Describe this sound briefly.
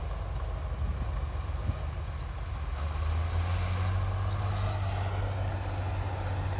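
Crawler bulldozer's diesel engine running, its low drone dropping and building again several times through the stretch.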